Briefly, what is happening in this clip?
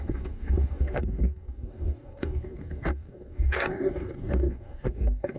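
River water churning and splashing close to the microphone, with a heavy low rumble and irregular sharp knocks.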